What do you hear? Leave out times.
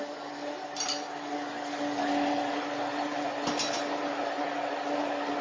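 Handheld immersion blender running steadily in a stainless steel cup, puréeing a thick basil pesto, with a steady motor hum. A few sharp clinks come through as it runs.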